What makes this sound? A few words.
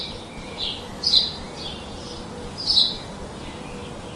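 chirping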